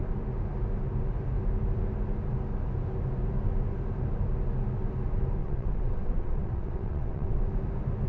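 Steady road noise inside the cabin of a Tesla Model S cruising at about 80 km/h, a low, even rumble from tyres on asphalt. There is no engine sound, as the car is electric.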